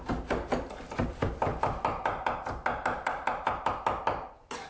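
Chef's knife chopping soft canned chipotle peppers finely on a wooden cutting board: quick, even knocks of the blade on the board, about five a second, stopping shortly before the end.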